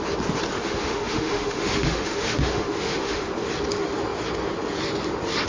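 A handheld whiteboard eraser rubbing across a whiteboard, wiping off marker writing, with two dull knocks a little after one and a half seconds in. A steady hum runs underneath.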